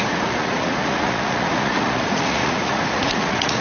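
Steady low room hiss with a few faint light clicks about two to three and a half seconds in, from glass hex-cut seed beads being picked up and strung onto a needle and thread.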